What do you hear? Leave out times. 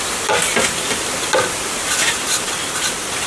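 Bamboo poles knocking and clattering as they are handled and fitted into a bamboo frame: scattered sharp knocks.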